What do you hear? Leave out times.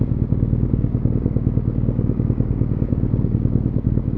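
BMW R nineT Urban GS's 1170 cc boxer twin through its stock muffler.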